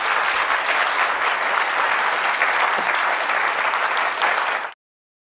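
A large audience applauding, a dense steady clapping that cuts off suddenly near the end.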